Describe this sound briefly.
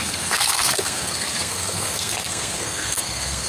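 Swollen, muddy river flowing steadily, with insects chirring high over the water sound.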